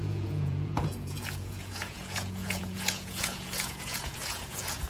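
Silicone spatula stirring thick cookie batter in a stainless steel mixing bowl: rhythmic scraping strokes against the bowl, about three a second, starting about a second in. A low steady hum sounds under the first few seconds and fades out.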